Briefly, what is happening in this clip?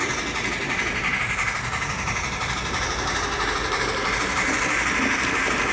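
N scale model steam locomotive and its cars running on the track, with a steady clatter of wheels and motor.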